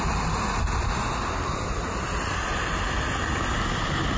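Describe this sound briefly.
Bee-shaped lawn sprinkler on a garden hose spraying a fine mist, a steady hiss of water.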